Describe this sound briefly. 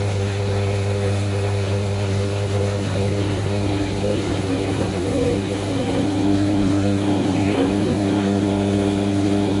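Propeller aircraft engines heard from inside the cabin.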